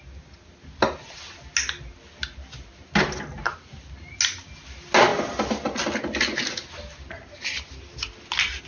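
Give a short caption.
Small objects handled on a countertop around a metal alcohol-stove burner: a scattered string of clicks and knocks.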